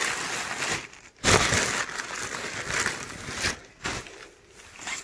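Clear plastic poly bags around new clothing crinkling and rustling as they are handled and shifted, in a few irregular bursts that die down near the end.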